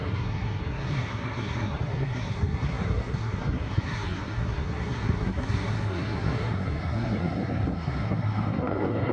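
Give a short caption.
Jet airliner engines at takeoff power.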